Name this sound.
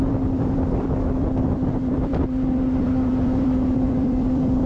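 motorcycle exhaust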